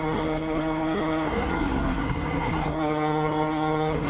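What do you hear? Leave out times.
Sport motorcycle engine under way on a winding road.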